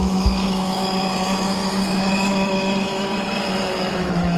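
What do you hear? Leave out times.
CMB 26cc two-stroke petrol engine of a radio-controlled racing boat running at high revs through its tuned exhaust, a steady high buzzing note.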